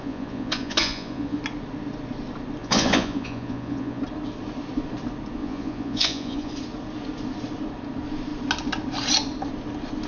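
Metal canning lids and bands clinking against glass jars as the jars are closed up: scattered sharp clinks, the loudest about three seconds in, over a steady low hum.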